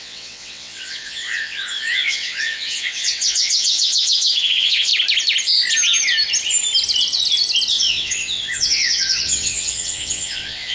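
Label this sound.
bird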